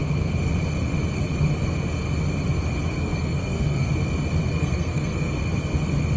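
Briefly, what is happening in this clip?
Window air conditioner running steadily: an even rush of air from its fan over a low hum, with a steady high tone on top.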